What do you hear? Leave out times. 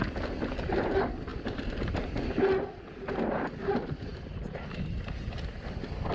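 A mountain bike descending a rough downhill trail at speed. Tyres rumble over dirt, and the bike clatters and knocks over bumps, with wind rushing on the microphone.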